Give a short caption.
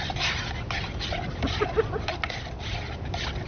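A spoon stirring and scraping quickly inside a metal camp mug, mixing powdered milk, in a fast run of short scraping strokes.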